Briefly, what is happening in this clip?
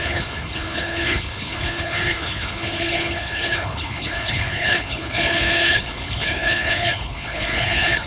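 Nesting herons calling.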